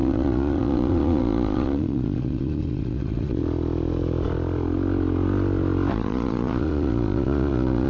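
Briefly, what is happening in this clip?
A 2002 Honda XR200's single-cylinder four-stroke engine runs as the dirt bike is ridden along a trail.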